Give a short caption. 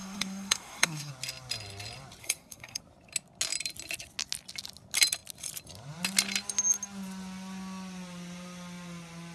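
Hand tools at work on a child's bicycle: a socket ratchet on the rear axle and hammer blows on the rear sprocket, heard as scattered clicks and sharp metal knocks.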